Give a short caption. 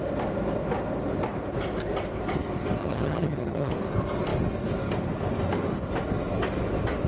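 Steady, loud mechanical running noise, rumbling and rattling without letting up.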